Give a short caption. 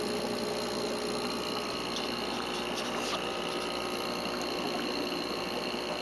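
Aquarium air pump running with a steady hum, feeding air to the algae scrubber in the pond.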